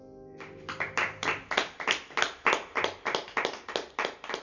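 The last grand-piano chord rings out and fades, and then hands start clapping at a quick, even pace of about five claps a second, dying away near the end.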